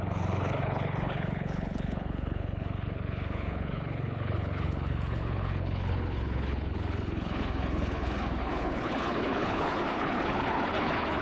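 Bell Boeing CV-22B Osprey tilt-rotor, with its two Rolls-Royce AE1107C turboshaft engines, passing low and slow with its nacelles tilted up. Its deep rotor tones slide down in pitch as it goes by, and a broader rushing engine and rotor noise grows toward the end.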